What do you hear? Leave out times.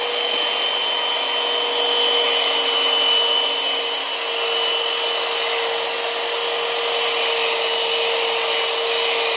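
Electric power sander running at a steady pitch while a butcher knife's edge is ground against its abrasive: a constant motor whine over a grinding hiss.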